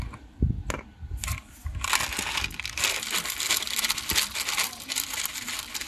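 Dry cat kibble poured from a plastic bottle, pattering onto a hard terrazzo floor as a dense stream of small clicks from about one and a half seconds in.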